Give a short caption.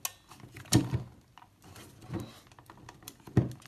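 Screwdriver prying at the hinge of a BottleLox plastic security cap.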